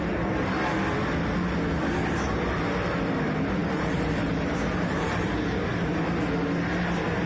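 Sprint car's methanol-fuelled V8 engine running hard as a lone car laps the dirt oval in time trials. It is a loud, continuous engine note that holds nearly the same pitch throughout.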